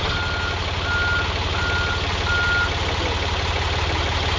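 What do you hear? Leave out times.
A heavy vehicle's engine running steadily.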